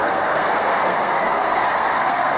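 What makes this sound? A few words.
freight train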